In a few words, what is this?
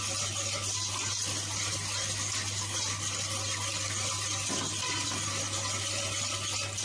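stirring spoon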